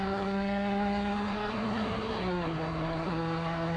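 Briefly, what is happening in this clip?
Suzuki Ignis Sport's four-cylinder engine pulling hard, heard loudly from inside the stripped cabin.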